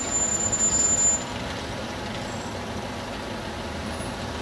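Steady city street traffic noise, with a high-pitched squeal over the first second and a half that cuts off abruptly.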